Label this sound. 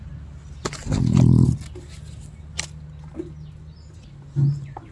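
dog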